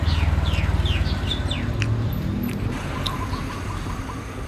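Birds chirping: a quick series of short falling calls in the first two seconds, over a low steady rumble that fades out about halfway through.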